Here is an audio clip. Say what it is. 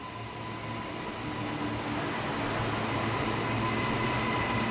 Ambience at a train station